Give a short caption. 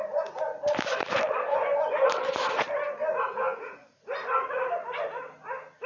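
Dog whining.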